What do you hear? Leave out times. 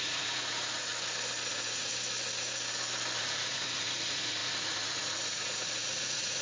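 Belt grinder running with a steady hiss over a low motor hum as a steel knife blade held in a bevel-grinding jig is ground against the abrasive belt at times.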